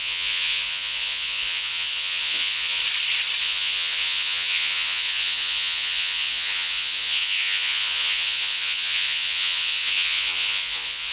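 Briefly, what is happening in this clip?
Marinated pork strips sizzling in hot oil in a stainless steel wok while being stirred with wooden chopsticks.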